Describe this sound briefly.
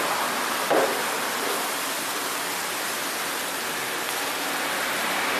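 A steady hiss of background noise with three sharp knocks.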